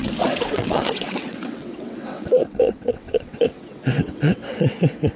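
A hooked twaite shad splashing at the surface as it is played toward the landing net. In the second half comes a run of short sharp clicks, about three to five a second.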